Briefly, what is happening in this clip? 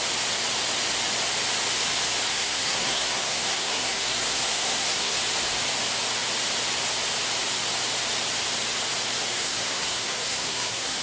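Steady, even hiss with a faint low hum underneath; no separate splashes stand out.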